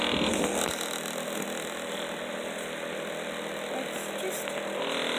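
A steady mechanical hum, like a small motor running, with one sharp click about half a second in.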